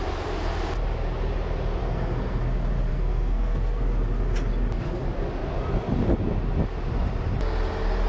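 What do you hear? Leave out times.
Steady low rumble of passenger trains standing at station platforms, changing abruptly a couple of times.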